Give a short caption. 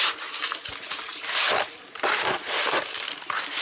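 Bare hands rubbing and turning raw pork slabs in a plastic basin, working a coarse spice rub into the meat: irregular squishing and gritty rubbing sounds.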